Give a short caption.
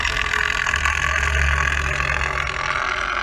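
Water vortex spinning in a blue 55-gallon drum, driven by a lily impeller at the bottom: a steady rushing of swirling water as the vortex draws air down its core to the impeller.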